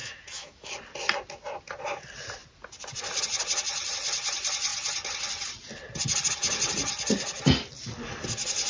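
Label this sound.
marker pen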